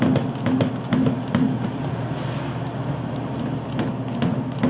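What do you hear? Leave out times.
Irregular clicks and knocks of cooking utensils over a steady low hum.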